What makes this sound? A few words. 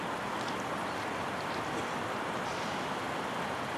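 train horn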